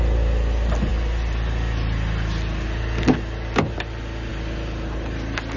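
A car running with a steady low rumble that slowly eases off, with two sharp clicks about three seconds in.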